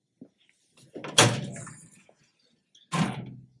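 Lower front access door of an Epilog Helix laser engraver being pulled open: a faint click, then a sharp thud about one and a half seconds in that dies away, and a second thud near the end.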